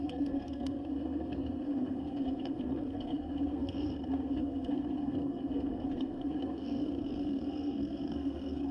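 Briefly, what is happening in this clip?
Steady loud drone and low rumble picked up by a camera mounted on a moving bicycle's handlebar: wind and ride vibration on the microphone, with a constant hum running through it.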